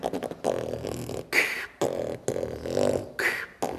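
Voices making beatbox-style mouth percussion and vocal sounds in a choppy rhythm, with two short hissing sounds, the first about one and a half seconds in and the second near the end.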